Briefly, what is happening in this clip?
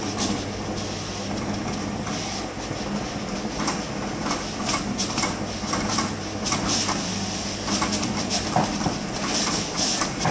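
Printing machine running: a steady low motor hum and a high whine.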